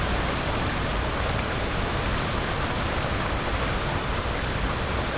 Soundscapes > Nature
Arizona Monsoon, Rain sound
Rain from a Monsoon in Arizona, recorded by me on July 6th 2025, with the occasional far away thunder roaring. Around #11:35 is a BIG close-by lightning strike! My first soundscape recording, there may be faint background noises from time to time!
Arizona, Lightning, Monsoon, Rain, Storm, Thunder, Thunderstorm, Weather